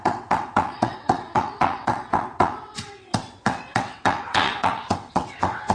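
Wooden pestle pounding in a rough granite mortar, crushing red chillies for som tam: steady knocks about four a second, with a brief break about halfway.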